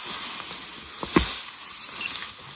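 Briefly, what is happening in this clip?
African elephants feeding close by, their trunks and feet tearing and rustling dry grass, with several sharp snaps as roots and branches are pulled up and broken.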